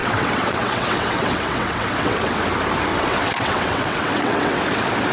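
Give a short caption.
Steady rush of the fast, high-running Kenai River current.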